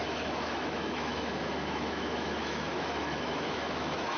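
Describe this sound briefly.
Express train coach running at speed through a station: a steady rolling rumble of wheels on rail, with clicks as the wheels cross rail joints and points.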